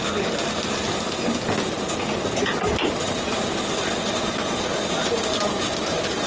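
Steady mechanical background noise with a few sharp clicks and clinks, the loudest cluster about two and a half seconds in.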